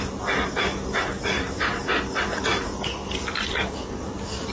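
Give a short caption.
A Rottweiler chewing and smacking its mouth.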